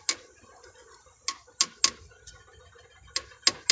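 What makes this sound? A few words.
ratchet wrench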